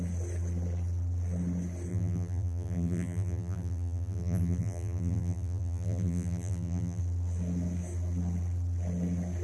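Aircraft engines droning steadily, heard inside the cockpit, with a throbbing beat that pulses a little under twice a second.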